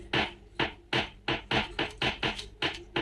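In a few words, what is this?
fork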